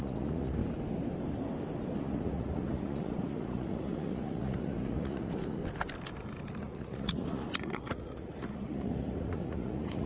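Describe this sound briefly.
Steady low rushing noise of wind and moving river water.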